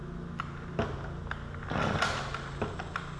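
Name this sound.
chainsaw starter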